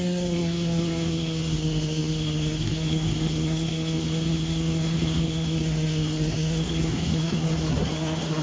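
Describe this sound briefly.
Electric motors and propellers of a multirotor FPV drone, heard close up from its onboard camera: a loud, steady buzzing hum in flight.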